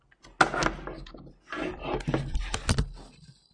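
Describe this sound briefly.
Handling noise from a Windows tablet-laptop being moved and repositioned close to its built-in microphone.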